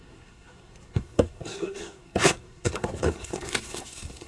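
A trading card pack is being handled and torn open by hand: crackling and tearing of the packaging, with several sharp knocks, beginning about a second in. One short, sharp tear about two and a half seconds in is the loudest.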